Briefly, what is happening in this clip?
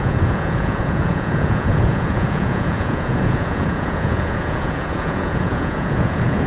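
Riding noise from a Suzuki Raider 150 FI motorcycle underway: uneven wind rumble on the microphone, with the bike's single-cylinder engine running steadily beneath it.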